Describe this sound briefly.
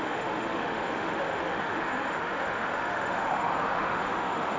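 Kenworth T800 tri-axle dump truck running steadily while its hydraulic hoist lowers the raised dump body.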